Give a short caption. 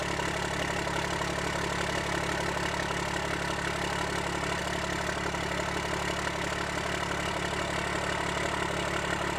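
Pickup truck engine idling steadily with an even, unchanging note.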